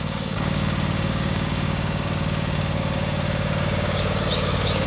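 John Deere riding lawn tractor's engine running steadily, getting slightly louder about half a second in.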